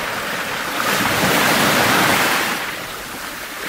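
A soft wash of noise that swells for about two seconds and then fades, like a wave washing up a shore.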